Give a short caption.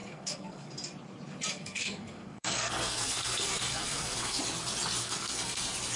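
A few scattered clicks.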